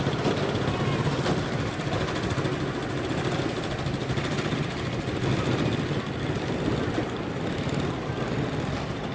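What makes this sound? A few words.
race car engines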